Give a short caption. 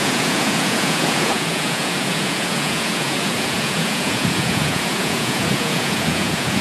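Steady rush of falling water from the Senga Falls waterfall and its gorge stream.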